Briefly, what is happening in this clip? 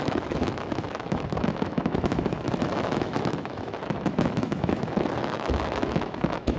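Fireworks finale barrage: many shells bursting in quick succession, their reports and crackling overlapping into a continuous stream with no pauses.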